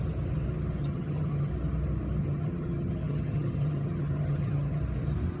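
Passenger elevator travelling between floors: a steady low hum and rumble from the moving car and its drive.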